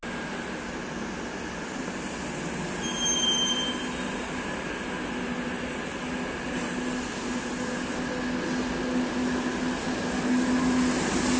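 Madrid Metro series 2000B electric train standing at the platform with a steady electrical hum, a single high beep about two and a half seconds in, and the train noise growing louder toward the end as it begins to move off.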